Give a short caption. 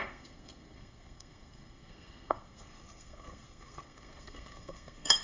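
Dry spice blend being stirred in a glass bowl: a utensil scraping and clinking against the glass.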